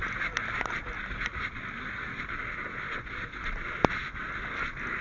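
Steady rushing hiss with scattered sharp clicks and cracks; one louder crack about four seconds in.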